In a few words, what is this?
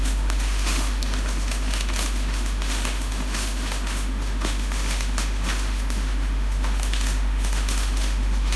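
plastic wrapping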